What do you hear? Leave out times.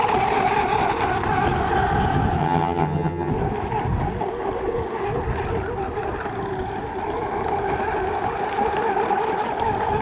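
Radio-controlled racing boat engines running at high speed on the water: a steady, high-pitched drone that swells and fades a little as the boats pass.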